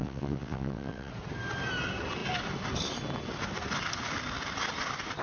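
Steady wind-like rushing noise with a low rumble, and a couple of faint short whistle-like glides about one and a half to two and a half seconds in.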